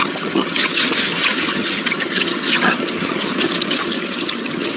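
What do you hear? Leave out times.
Small puppies moving about on dry leaves and bare dirt, making scattered light rustles and ticks.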